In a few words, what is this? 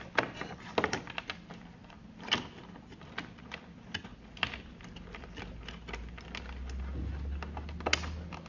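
wire connector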